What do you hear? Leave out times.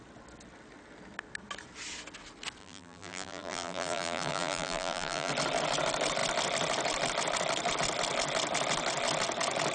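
Antique Victorian hand-crank sewing machine stitching through denim.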